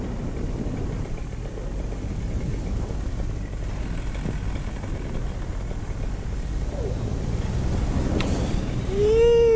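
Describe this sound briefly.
Paramotor engine running low under wind noise on the microphone.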